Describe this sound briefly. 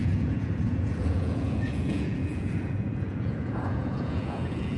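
Double-stack intermodal freight train's well cars rolling past.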